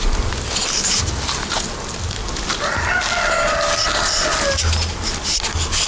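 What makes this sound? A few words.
rooster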